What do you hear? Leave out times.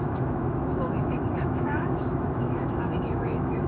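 Steady airliner cabin noise in flight: the drone of the wing-mounted turbofan engines and rush of airflow, heard from a window seat. Faint voices of other passengers come and go beneath it.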